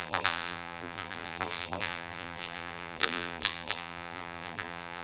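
A ratchet and socket loosening the drain plug on the shared manual gearbox and transfer case sump: a few sharp metallic clicks and clanks, the loudest about three seconds in.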